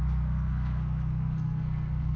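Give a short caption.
A motor running steadily with a low, even hum, with faint short chirps and small clicks over it.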